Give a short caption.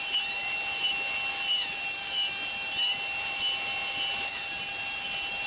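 CNC Shark router carving a wooden panel: the router spindle runs with a steady high whine as the bit cuts the wood.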